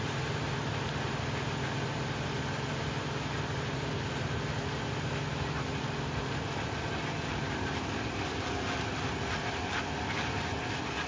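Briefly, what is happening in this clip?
Self-propelled sweet corn harvester running steadily as it works: a constant low engine hum with several steady whining tones from the machinery above it.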